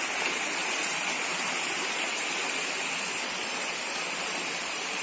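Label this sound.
stream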